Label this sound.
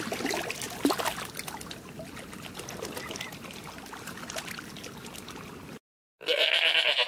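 sheep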